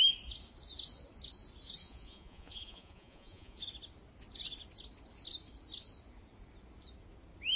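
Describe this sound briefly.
Songbirds singing.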